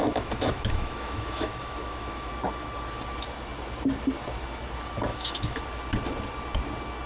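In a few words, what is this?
clicks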